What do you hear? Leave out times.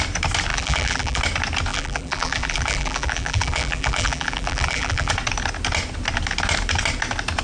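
Typing on a Magegee GK710 rubber-dome keyboard, very quiet key presses.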